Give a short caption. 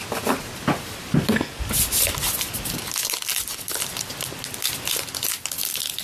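Trading card pack wrapper being torn open by hand.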